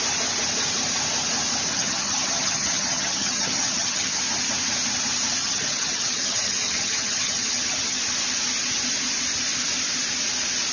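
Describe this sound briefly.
Large compressed-air-started stationary diesel generator engine running with its cylinder taps open, the engine's firing coming through as a loud, steady hiss with a fast even pulse. The taps are opened to shut the engine down.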